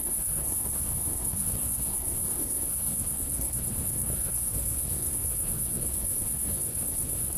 brandenburg/havel, kirchmöser, nordring: garden - the city, the country & me: garden by night
crickets, overhead crane of a track construction company and freight trains in the distance
the city, the country & me: august 23, 2016
23 August, 23:30